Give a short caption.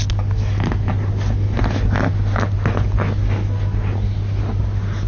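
A small dog scrambling and play-biting on a bed.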